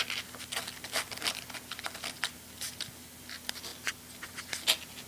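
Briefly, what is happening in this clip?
A pet skunk rummaging in a black bag.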